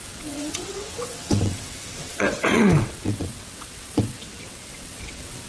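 Bite into a crisp fried egg roll: one loud crunch about two seconds in, followed by a few smaller crunches of chewing.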